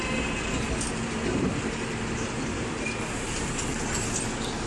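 Inside a Seoul Metro 4000-series electric train with Mitsubishi GTO VVVF drive: a steady rumble with a faint, even hum.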